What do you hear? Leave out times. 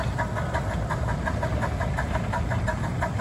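Miniature steam train running past.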